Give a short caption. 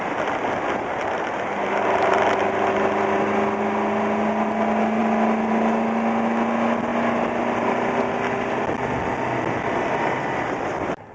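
Car engine pulling under throttle over a heavy rush of wind and tyre noise.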